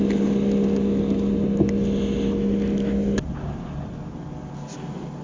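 Electric trolling motor humming steadily on a boat, then switched off with a click about three seconds in, leaving only faint background noise.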